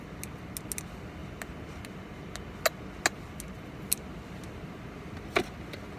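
Scattered sharp clicks and a brief crinkle of small handling noises over a low steady hum inside a car.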